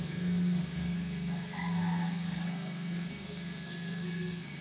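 A motor's steady low hum that swells and eases slightly, with a faint brief higher sound about two seconds in.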